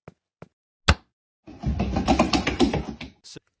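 A duck's webbed feet slapping on a concrete floor in a few short steps, then one sharp loud knock about a second in. After it comes a heavier rumbling clatter lasting over a second.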